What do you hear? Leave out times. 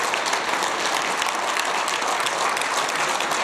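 Banquet audience applauding: dense, steady clapping from a large roomful of people.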